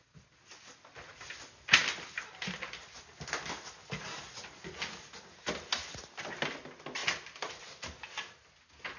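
Footsteps, about two a second, with crinkling of the paper laid over the floor as protection.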